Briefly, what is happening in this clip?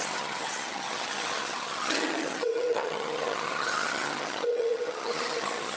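Electric RC racing trucks running on an indoor dirt track: a steady mix of motor whine and tyre noise, with short whines rising and falling as the trucks speed up and brake.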